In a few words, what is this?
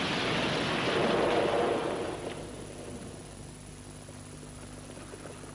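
noise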